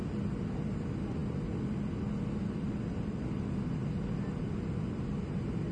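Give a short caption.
Steady cabin noise inside a Boeing 737-800 on approach, from a seat over the wing: the CFM56-7B engines and airflow past the fuselage make an even, low rush with a hum, unchanging in loudness.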